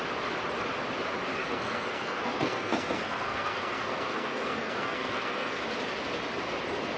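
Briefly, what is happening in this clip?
Passenger train running at speed, heard from inside a coach vestibule: a loud, steady rumble and rattle of wheels on the track.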